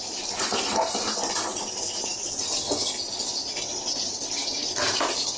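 A pot of sinigang boiling hard in an aluminium pot on a stove burner: a steady bubbling hiss, with a few light knocks.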